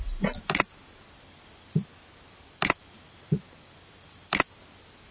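Computer mouse buttons clicking as letters are drawn in Paint. There are three sharp clicks about two seconds apart, each with a softer low knock just before it.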